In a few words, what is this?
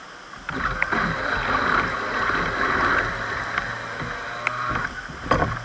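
canoe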